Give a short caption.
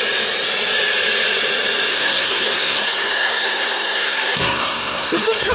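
Hair dryer blowing steadily into a balloon fitted over its nozzle.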